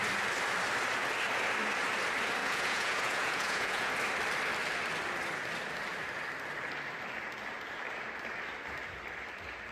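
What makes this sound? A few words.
applause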